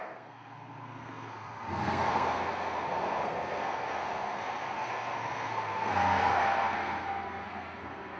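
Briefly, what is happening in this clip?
InterCity 125 High Speed Trains with Class 43 power cars passing at speed.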